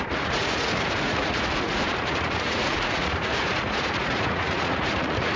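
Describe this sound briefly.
Strong wind buffeting the microphone over sea surf breaking on a rocky shore.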